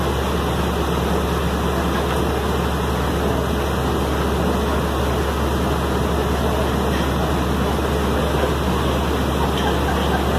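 A ferry boat's engine drones steadily under the rushing noise of its churning wake.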